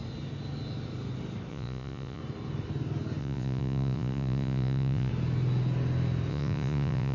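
ideaForge Ninja quadcopter's electric rotors humming steadily as it lifts off and climbs, growing louder toward the middle and easing a little near the end.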